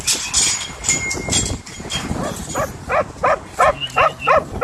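Working kelpie barking at sheep: a steady run of short barks, about three a second, starting about two and a half seconds in. Before that, shuffling and a few knocks.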